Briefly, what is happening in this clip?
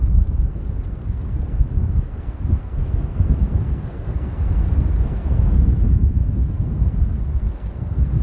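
Wind buffeting the microphone: a gusty low rumble that rises and falls irregularly.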